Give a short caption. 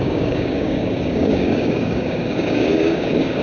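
A KTM two-stroke dirt bike engine, heard from the rider's own bike, running along a trail.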